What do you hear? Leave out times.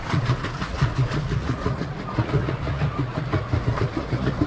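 Pedal boat under way, its pedal-driven paddle wheel splashing through the water, with a steady low hum and rapid, irregular knocking and rattling.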